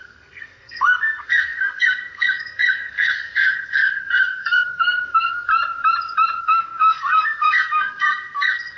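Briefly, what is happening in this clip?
Red-legged seriema calling.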